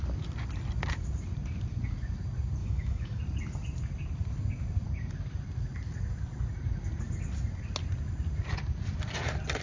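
Metal spoon scraping and clicking against crab shells and a ceramic bowl, with a cluster of clicks near the end. Faint bird and insect chirps sit over a steady low rumble.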